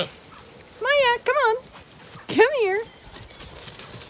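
Zwartbles sheep bleating: two short wavering bleats about a second in, then a third near the three-second mark.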